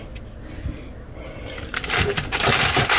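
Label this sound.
aluminium foil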